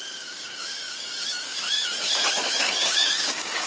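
Brushless electric motor of an Arrma Granite BLX RC monster truck whining: a steady high whine at first, then from about one and a half seconds in its pitch warbles quickly up and down as the throttle is worked.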